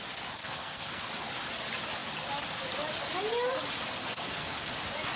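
Steady sound of running, splashing water from the exhibit's pool and rockwork.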